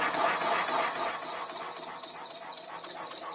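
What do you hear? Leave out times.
Valve-seat cutter turning in the intake chamber of a big-block Chevy cylinder head on a Sunnen VGS-20 seat-and-guide machine, cleaning up around the seat.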